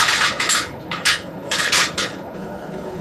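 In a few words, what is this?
steel strips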